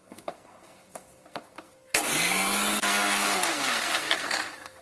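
Kitchen mixer grinder grinding dry flattened rice (poha) into flour. A few light clicks come first, then about two seconds in the motor starts with a quickly rising whine, runs loud and steady for a second or two, and winds down with a falling pitch.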